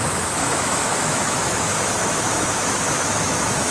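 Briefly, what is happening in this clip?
Hozu River flowing: a steady, even rush of water.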